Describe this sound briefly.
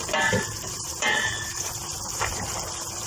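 A wooden spoon stirs peppers in a stainless steel pot of simmering vinegar-and-oil brine, over a steady low sizzle. The spoon knocks sharply against the pot in two runs of four or five knocks.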